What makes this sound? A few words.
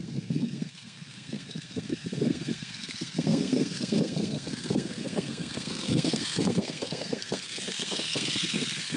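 RC car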